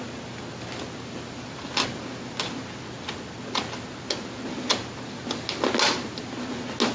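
Small, sharp, irregular clicks and taps of a SIM card and SIM tray being handled and fitted into an iPhone 4, about ten of them starting a couple of seconds in, bunched and loudest around six seconds in.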